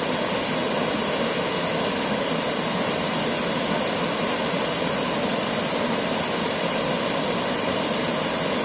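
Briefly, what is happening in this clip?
Small waterfall: stream water pouring steadily over low rock ledges into a pool, a constant even rush of water.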